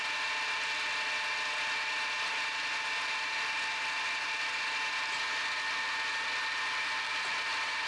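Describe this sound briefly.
Metal lathe running steadily while its tool turns a steel shaft, a continuous machine whine with several steady tones over a low hum.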